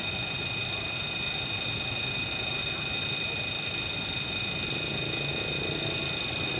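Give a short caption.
D10H (DFH21) diesel-hydraulic shunting locomotive running at a distance as it creeps toward the crossing: a steady low engine rumble. A steady high-pitched ringing tone sits over it throughout.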